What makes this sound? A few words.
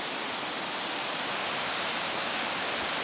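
flowing water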